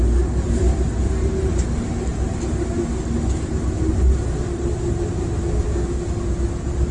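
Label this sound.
tugboat engine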